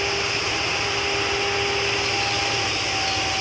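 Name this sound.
crane engine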